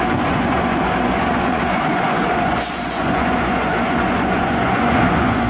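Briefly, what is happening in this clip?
Heavy diesel engine running steadily at idle.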